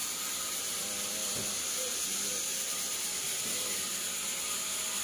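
A steady high-pitched hiss at an even level, with faint voices in the background.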